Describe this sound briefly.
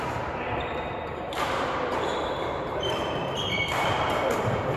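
Badminton rally in a large echoing hall: rackets strike the shuttlecock several times, trainers squeak briefly on the court floor, and voices murmur from the other courts.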